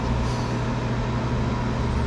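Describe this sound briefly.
Steady low mechanical hum.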